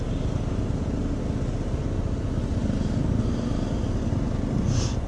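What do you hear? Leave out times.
Steady low rumble of engines running nearby, with a few faint clicks from ratchet tie-down straps being worked as a dirt bike is strapped onto a trailer.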